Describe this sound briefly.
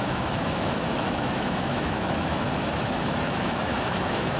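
JR Freight EH200 electric locomotive and its container wagons passing through a tunnel station.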